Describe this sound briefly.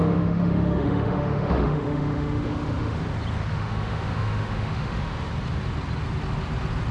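A motor vehicle engine running steadily with a low hum.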